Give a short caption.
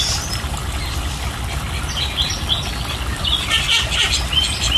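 Young African geese peeping.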